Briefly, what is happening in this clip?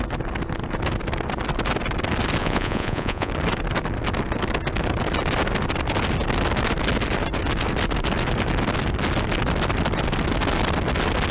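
A motorboat running across the water, heard as a loud, steady rush of wind buffeting the microphone over the motor.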